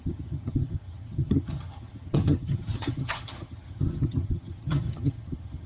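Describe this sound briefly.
Irregular low thumps and knocks, with a few sharper clicks.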